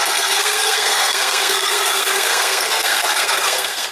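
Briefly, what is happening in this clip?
Electric drive motor and gears of a custom radio-controlled Joustra Mitsubishi toy truck whining as it drives.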